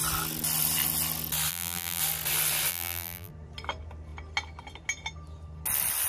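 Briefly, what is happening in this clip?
Cordless ratchet spinning the water pump bolts out of a diesel engine.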